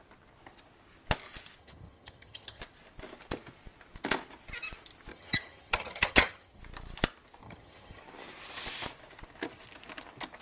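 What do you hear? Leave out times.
Cardboard product box being opened by hand: irregular scrapes, rustles and sharp clicks as fingers work at the flaps and seal.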